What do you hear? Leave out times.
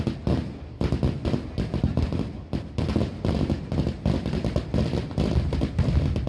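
Firecrackers and ground fireworks going off in rapid, close-packed bangs.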